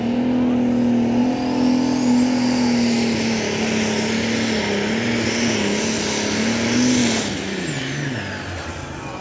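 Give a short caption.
Multi-turbocharged Super Stock pulling tractor engine running flat out under load.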